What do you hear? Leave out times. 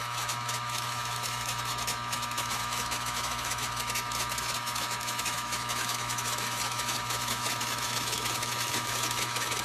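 Storz & Bickel Volcano vaporizer's air pump running with a steady hum, blowing heated air through the solid valve to inflate a balloon bag.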